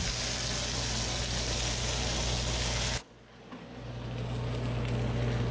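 Whole trout frying in hot oil in a skillet: a steady, dense sizzle over a low hum. The sizzle cuts out abruptly about three seconds in and swells back over the next second.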